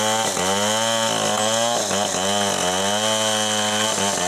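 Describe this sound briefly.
Stihl chainsaw running at full throttle while cutting through a teak log.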